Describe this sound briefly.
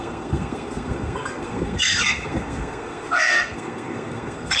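Pet parrot giving four short, loud, harsh calls spaced irregularly, each with a rich stack of overtones.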